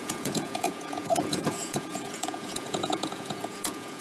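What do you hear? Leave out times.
Irregular metallic clicks, clinks and taps as a Holley four-barrel carburettor is taken apart by hand with a screwdriver, its parts and cast body knocking together and against the bench.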